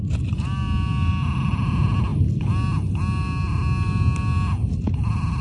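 Handheld metal-detecting pinpointer buzzing as it is probed through loose soil over a buried metal target: a steady buzzing tone that comes in three stretches of a second or two, with short gaps and brief chirps between as the probe moves on and off the target.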